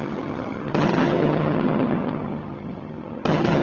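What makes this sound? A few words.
fireworks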